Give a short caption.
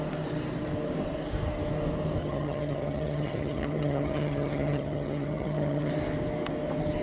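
Wind turbine running, heard from the base of its tower: a steady mechanical hum made of several held tones over a low rumble.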